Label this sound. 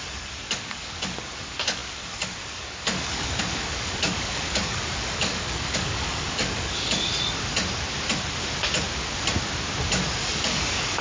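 ticking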